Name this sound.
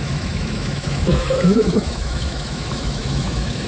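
water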